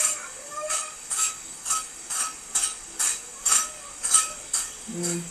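A metal spoon stirring shredded potatoes in a frying pan, striking the pan about twice a second, over a faint steady sizzle of hot oil.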